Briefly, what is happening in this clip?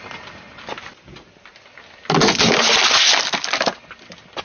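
A car tyre slowly rolling over and crushing objects one after another on asphalt.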